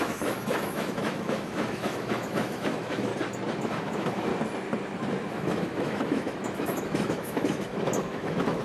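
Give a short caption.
Steel wheels of vintage passenger coaches rolling slowly past close by, clicking steadily over the rail joints.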